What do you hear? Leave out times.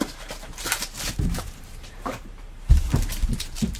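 Foil wrapper of a baseball card pack being torn open and crinkled by hand in irregular bursts, with a few soft knocks from handling the pack.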